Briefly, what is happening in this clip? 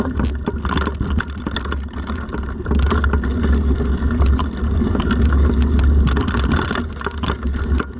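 Riding noise from a mountain bike on a rocky forest trail, picked up by a handlebar camera: a steady wind rumble on the microphone under a constant rattle and clatter of the bike jolting over stones and roots.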